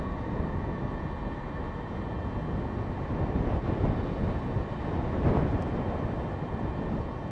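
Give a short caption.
Lockheed C-5A Galaxy's four General Electric TF39 turbofans at takeoff power as the aircraft lifts off and climbs away.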